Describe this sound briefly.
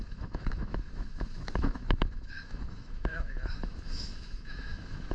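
Continuous scraping of sliding over packed, groomed snow, mixed with wind rumbling on the microphone and many small clicks and chatter, during a fast descent.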